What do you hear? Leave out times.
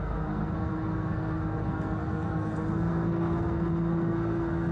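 An engine running steadily.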